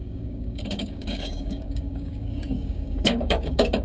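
Metallic clicks and rattles of a racing harness's buckle and strap fittings being handled and released, with louder clicks and knocks close to the microphone near the end as a hand reaches for the camera, over a steady low hum.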